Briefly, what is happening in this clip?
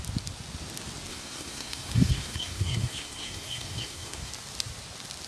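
Onion uthappam frying in oil on a hot stone griddle under a banana leaf: a steady sizzle with scattered crackles and pops.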